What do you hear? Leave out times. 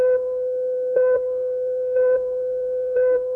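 Countdown leader tone on an old videotape.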